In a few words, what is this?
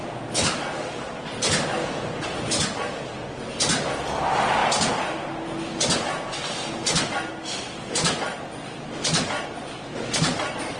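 stamping press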